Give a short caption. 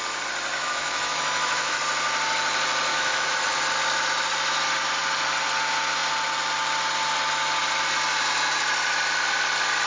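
The 2.2-litre F22A four-cylinder engine of a 1992 Honda Prelude idling steadily with the hood open.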